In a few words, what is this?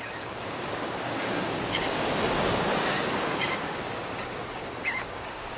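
surf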